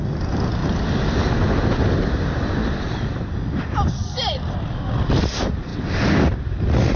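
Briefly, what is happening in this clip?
Slingshot reverse-bungee ride launching, heard from the camera mounted on the capsule.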